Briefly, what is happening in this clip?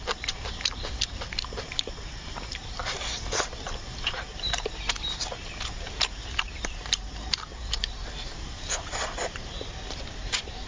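Close-up chewing of a mouthful of rice, greens and meat: many small wet smacks and crisp clicks at an irregular pace, over a steady low hum.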